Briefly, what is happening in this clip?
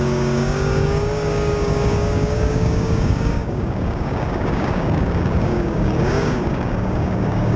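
B-Modified dirt race car's engine heard from inside the cockpit at racing speed.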